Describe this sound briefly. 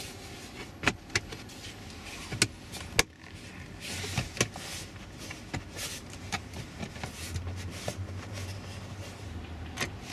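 Plastic dashboard trim and wiring being handled and fitted back in place under the dash of a Toyota RAV4, with many scattered sharp clicks, knocks and rattles over a steady low hum.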